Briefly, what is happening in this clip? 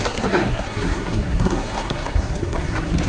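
Wind buffeting the microphone of a chest-mounted action camera on an electric mountain bike descending a loose gravel and dirt trail at speed, with the steady noise of tyres on the ground and constant small knocks and rattles from the bike.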